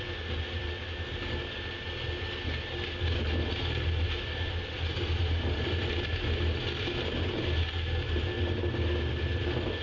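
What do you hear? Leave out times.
Electric hand mixer running steadily, its beaters whisking eggs and sugar in a glass bowl.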